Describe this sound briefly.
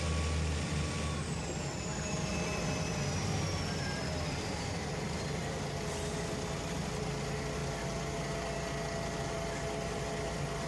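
Mercedes-Benz O345K articulated bus's OM447hLA horizontal six-cylinder turbo diesel running with a blown exhaust.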